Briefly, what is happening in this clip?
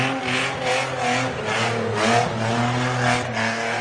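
BMW E36 coupe doing donuts on wet asphalt: the engine revs high and wavers up and down as the rear tyres spin, with a steady hiss of tyres on the wet surface.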